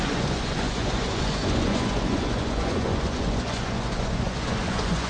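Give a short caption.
Storm at sea: heavy rain and wind with a low thunder rumble, a steady, unbroken wash of noise with no sharp claps.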